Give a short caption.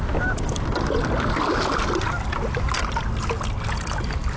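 Water splashing as a large fish is scooped into a landing net beside the boat.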